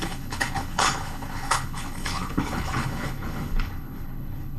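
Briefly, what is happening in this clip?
Hands opening and handling a cardboard trading-card box and the small boxes and cases inside, with cardboard rustling and scattered sharp clicks and clacks as pieces are set down on a glass counter.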